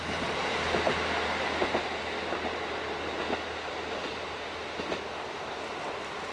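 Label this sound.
train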